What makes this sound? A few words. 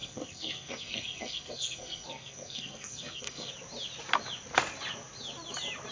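chicken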